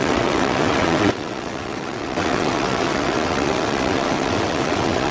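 Steady rush of large ocean waves breaking. About a second in it drops quieter for about a second, then comes back.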